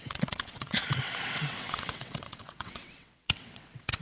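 Laptop keyboard being typed on: faint, irregular runs of key clicks that stop about three seconds in, with one more click shortly after.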